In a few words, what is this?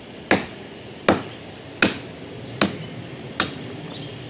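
cleaver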